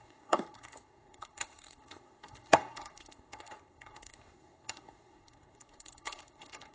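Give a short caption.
Irregular metallic clicks and clinks of a ratchet and line-nut wrench working the fuel-injector hard-line nuts loose.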